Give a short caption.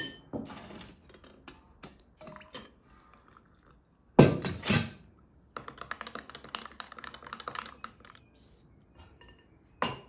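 Kitchen handling sounds of glass bowls, a glass and utensils.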